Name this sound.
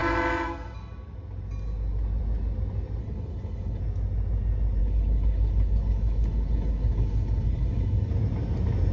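train horn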